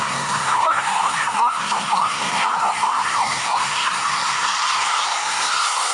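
A public-address announcer's voice, distorted and hard to make out, over loud, steady background noise. The noise turns into a brighter hiss for the last couple of seconds.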